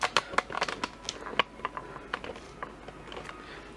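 A rapid run of light clicks and taps, thickest in the first second or two, then sparser.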